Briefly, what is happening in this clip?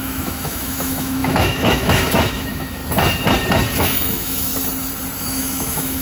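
Amtrak passenger cars rolling slowly in reverse over a railroad–streetcar diamond crossing.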